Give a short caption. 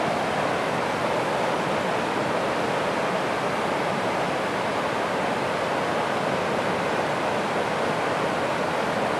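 Rain-swollen mountain river rushing down a rocky cascade.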